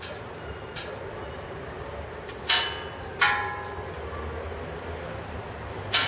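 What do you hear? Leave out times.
About nine sharp strikes at uneven intervals, each ringing briefly before it dies away, over a steady low hum.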